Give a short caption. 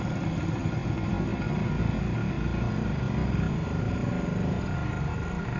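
Electric-motor-driven abrasive disc grinding the teeth of a handsaw, one tooth at a time.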